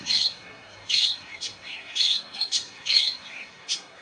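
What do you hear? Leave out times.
Budgerigars chirping: short, sharp, high chirps in quick clusters, repeated again and again.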